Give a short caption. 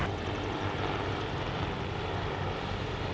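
Marine Corps CH-53E Super Stallion heavy-lift helicopter running close by as it hovers low and sets down: a steady low rotor drone under turbine whine.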